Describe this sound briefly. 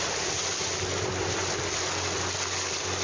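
Motorboat engine running steadily at constant speed, under loud wind noise on the microphone and rushing, splashing water.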